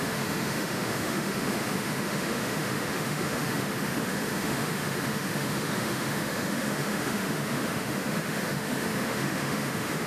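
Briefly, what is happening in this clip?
Steady engine drone of a sightseeing aircraft in flight, heard from inside the cabin, with a thin steady high whine over it.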